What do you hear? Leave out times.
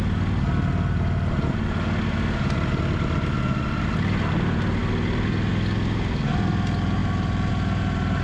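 Honda Shadow VT750 V-twin motorcycle engine running under way.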